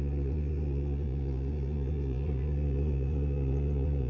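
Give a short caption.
Steady low hum of an aquarium filter pump, a few fixed tones that hold without change.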